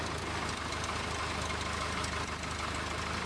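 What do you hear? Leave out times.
A Continental A-65 four-cylinder, air-cooled aircraft engine runs steadily, heard loud from inside the cockpit.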